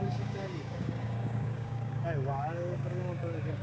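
A Honda CB500F's parallel-twin engine runs steadily at low revs as the motorcycle is ridden slowly. Voices talk over it near the start and again in the middle.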